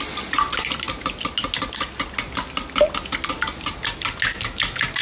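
Wire whisk beating eggs in a cut-glass bowl, its wires clicking against the glass in a fast, even run of several strokes a second.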